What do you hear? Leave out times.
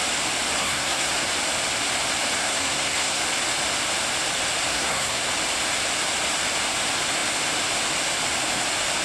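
A cascade waterfall pouring over rocks into a pool: a steady, unbroken rush of falling water.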